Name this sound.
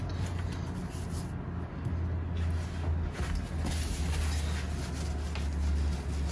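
steak handling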